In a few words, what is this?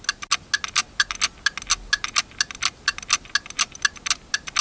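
clock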